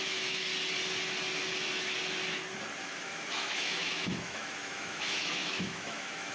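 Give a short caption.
Vacuum cleaner running, sucking through a long hose and upholstery nozzle drawn over velvet sofa fabric. It is a steady motor hum under a hissing rush that swells and fades as the nozzle moves, with a few sharp knocks of the nozzle against the sofa.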